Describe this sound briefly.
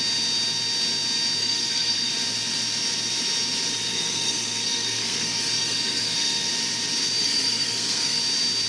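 Four Allison T56 turboprop engines of a Lockheed C-130T Hercules running while it taxis, heard from inside the cargo hold through the open rear ramp: a steady high turbine whine over a low propeller drone.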